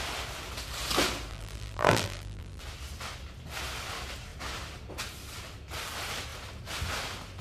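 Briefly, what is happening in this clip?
Handfuls of gold-wrapped fortune cookies being scooped off a hard floor and dropped into a plastic bin: irregular crinkling and rustling of the wrappers, with a few sharp knocks.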